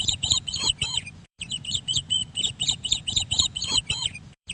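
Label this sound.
chicken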